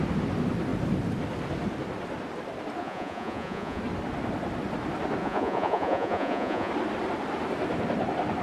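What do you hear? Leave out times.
SR Schools class three-cylinder 4-4-0 No. 925 'Cheltenham' steam locomotive working a train of coaches, growing steadily louder as it approaches.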